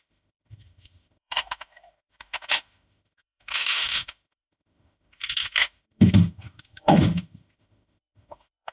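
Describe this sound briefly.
Hands working on a BMX pedal with small hand tools.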